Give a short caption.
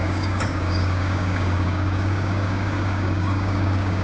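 Shantui SD16 crawler bulldozer's diesel engine running steadily under load as it pushes earth, a loud low drone.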